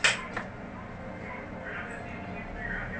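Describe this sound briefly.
A man handling a drinking glass and sipping from it.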